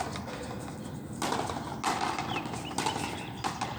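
Frontenis rally: sharp smacks of the hard rubber ball off racquets, the fronton wall and the concrete floor, about five irregularly spaced hits, some with a short echo.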